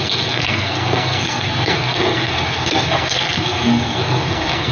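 Fish steaks shallow-frying in hot oil in a pan: a steady sizzle with a few sharp crackles and pops as a fried piece is lifted out on a spatula.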